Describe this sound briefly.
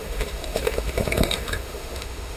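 Muffled underwater sound heard through a camera in the water: a steady low rumble of moving water.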